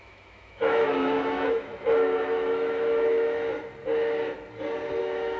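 A train whistle sounds a chord of several notes, starting about half a second in. It is blown as two long blasts, a short one, then a long one: the long-long-short-long grade-crossing signal.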